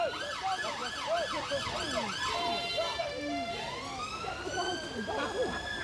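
Emergency-vehicle siren close by: a fast yelp of quick rising and falling sweeps for the first couple of seconds, a brief steady tone, then a slow rising wail. Voices murmur faintly underneath.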